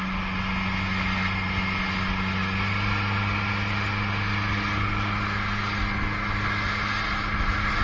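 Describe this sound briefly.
Outboard motor of a panga running at a steady cruising speed, a constant drone over the hiss of water rushing past the hull.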